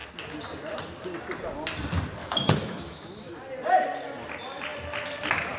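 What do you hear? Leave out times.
Table tennis balls clicking off bats and tables in a sports hall, with rallies going on at more than one table, as sharp, irregular clicks. Voices and calls around the hall sound under and between them.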